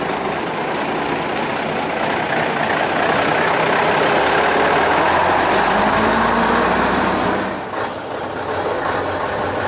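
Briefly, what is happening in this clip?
Scania-Vabis LS 76 truck's 11-litre turbo diesel engine running, growing louder with a brief rise in pitch.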